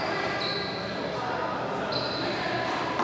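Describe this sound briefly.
Indistinct voices echoing in a large indoor handball court, with a few sharp knocks of a ball bouncing.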